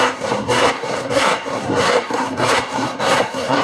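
Hand panel saw cutting through dry wood with steady back-and-forth strokes, about two a second, the teeth rasping in the kerf.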